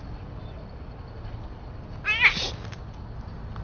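A cat meowing once, loudly, about two seconds in, the call lasting about half a second.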